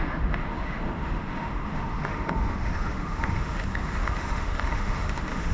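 Electric mountain bike rolling along a gravel track: tyres crunching over loose stones, with scattered small ticks and rattles and a faint steady high whine underneath.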